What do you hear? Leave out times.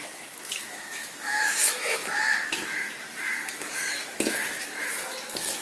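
Eating by hand: fingers squishing and mixing rice and mashed greens on a steel plate, with soft chewing and mouth clicks.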